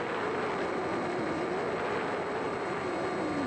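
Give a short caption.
Onboard sound of a radio-control plane's brushless electric motor and propeller in flight: a steady drone whose pitch wavers up and down with the throttle, over a constant higher whine.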